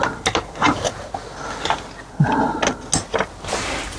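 A few faint, sharp clicks and taps of cable plugs being pushed into the sockets of a ZX Spectrum circuit board, spread out with short pauses between them.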